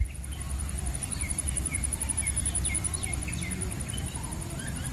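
Countryside ambience fading in: an insect's steady, high-pitched, rapidly pulsing trill, with a bird giving a run of short falling chirps over a low background rumble.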